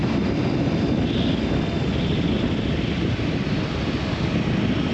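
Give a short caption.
Steady wind and road noise from a motorcycle riding at speed on a paved road, wind rushing over the microphone.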